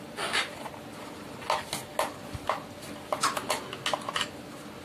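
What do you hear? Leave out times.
Small screwdriver turning the tiny screws in the plastic back case of an Aneng M118A multimeter, making faint, irregular clicks and scrapes.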